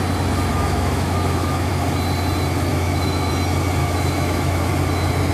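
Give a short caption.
Heavy diesel earthmoving machinery running: a steady, loud low engine drone from the crawler bulldozer and dump truck working close by.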